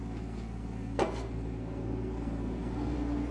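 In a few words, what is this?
engine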